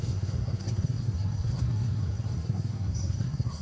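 Steady low outdoor rumble with a faint, steady high-pitched hum over it, a couple of faint clicks, and a thin high chirp starting near the end.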